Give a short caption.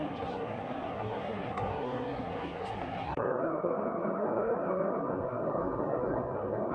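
Steady rushing of the Virgin River's shallow water through the Narrows, with no single event standing out.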